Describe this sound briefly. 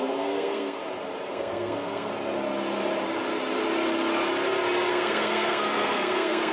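Land Rover Discovery driving through deep water, with water rushing and splashing around the vehicle.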